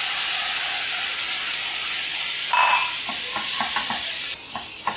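Cold milk poured into a hot pan of shredded chicken and onions, sizzling steadily. About two and a half seconds in there is one sharp knock, followed by scraping clicks of a spatula stirring the mixture as the sizzle dies down.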